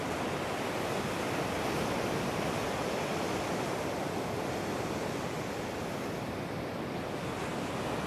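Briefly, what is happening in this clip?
Ocean surf breaking and washing up a sandy beach: a steady rush of waves that swells and eases slowly.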